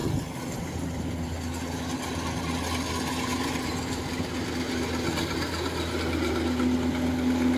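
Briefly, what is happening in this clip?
Kubota DC105X rice combine harvester's diesel engine running steadily under cutting load, a constant low hum with a whirring whine over it, like an aircraft engine.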